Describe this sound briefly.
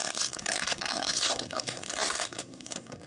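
Foil wrapper of a Bowman Sterling baseball card pack being torn open and crumpled by hand.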